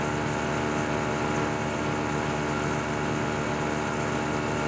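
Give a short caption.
Milling machine spindle running at its top speed, about 4,250 rpm, while a 3/32-inch end mill cuts a groove 30 thousandths deep in a metal part. The sound is a steady, even hum with several steady tones and no change in level.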